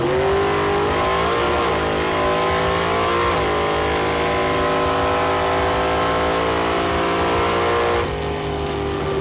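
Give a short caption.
Drag-racing Chevrolet Impala's engine at full throttle on a drag pass, heard from inside the car.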